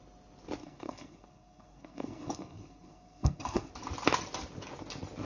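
Rummaging through a handbag: scattered rustles, clicks and light knocks of things being handled, with the sharpest knock about three and a half seconds in.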